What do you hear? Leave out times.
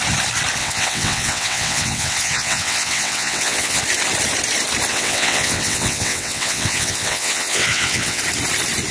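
A flock of Swaledale ewes running past, many hooves trampling wet mud and fallen leaves in a steady, dense rush of hoofsteps.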